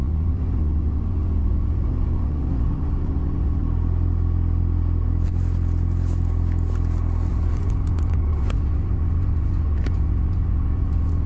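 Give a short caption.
Kawasaki Concours 14's inline-four engine running at low, fairly steady revs as the motorcycle rides slowly.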